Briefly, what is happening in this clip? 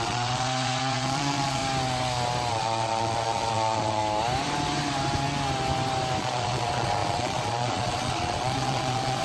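Troy-Bilt TB4218 42cc two-stroke chainsaw running at full throttle while cutting into an oak stump.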